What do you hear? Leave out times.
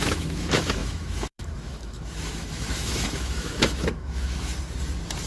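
Plastic bin bags and clothes rustling and crinkling as gloved hands rummage through a full garbage container.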